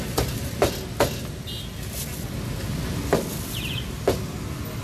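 Cleaver chopping meat on a wooden block: four quick chops in the first second or so, then two more about a second apart, over a steady low rumble.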